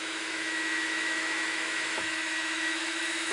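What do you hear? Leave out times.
Chery Tiggo 8's electric panoramic sunroof motor running with a steady hum as the glass panel slides back.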